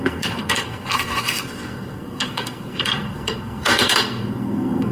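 Scattered light clicks and rattles of a thin plastic fluid-extractor tube and the dipstick being handled at the engine's dipstick tube, loudest in a quick cluster of sharp clicks about four seconds in, over a faint steady hum.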